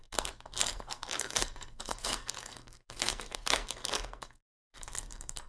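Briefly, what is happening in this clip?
Foil trading-card pack crinkling and crackling as it is torn open and the cards pulled out, in three stretches with short pauses between.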